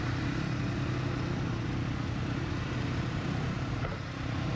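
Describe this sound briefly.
ATV (quad bike) engine running steadily under way, heard close from the rider's own seat.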